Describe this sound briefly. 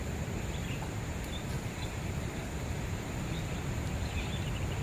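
Outdoor ambience: a steady low rumble of wind on the microphone, with scattered faint short chirps of small birds.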